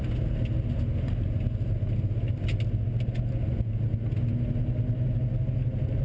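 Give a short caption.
Pickup truck driving, heard from inside the cab: steady engine and road noise.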